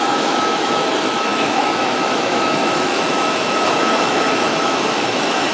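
A parked airliner's auxiliary power unit running: a steady rushing whine with a few fixed high tones.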